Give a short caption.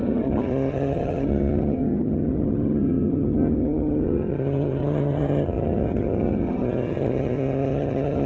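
Ducati Panigale V4 R World Superbike's V4 engine heard from onboard: high revs.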